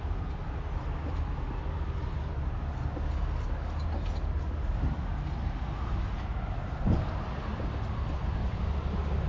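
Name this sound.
traffic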